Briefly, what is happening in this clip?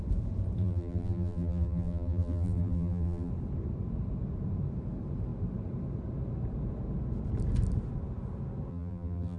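Car in motion heard from inside the cabin: a steady low rumble of road and engine noise.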